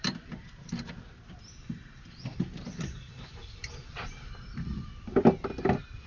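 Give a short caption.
Irregular clicks, clanks and knocks of hands and tools working on metal parts in a mini skid steer's engine bay, around the battery and its cable beneath the hydraulic pump.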